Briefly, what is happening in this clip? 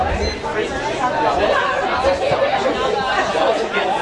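Spectators' chatter at a local football ground: many overlapping voices talking steadily, none of them clear.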